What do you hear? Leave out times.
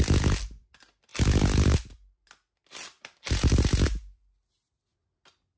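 Impact wrench tightening the bolts of a bearing splitter in several short rattling bursts with pauses between, forcing a rusted-on bearing off a mower deck spindle.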